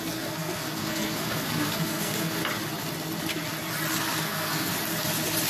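Vegetables sizzling on a teppanyaki griddle over a constant low mechanical hum, with a couple of faint clicks.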